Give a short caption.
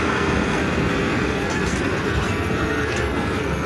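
Indian Railways express passenger coaches rolling past at close range, with a steady rumble of wheels on rails.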